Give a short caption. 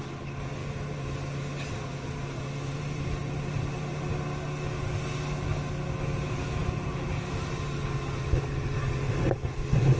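Speedboat engine running steadily at cruising speed, a constant hum, with water rushing past the hull.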